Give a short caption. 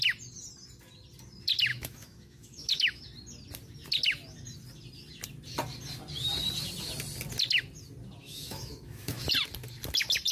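Caged bar-winged prinia (ciblek) singing.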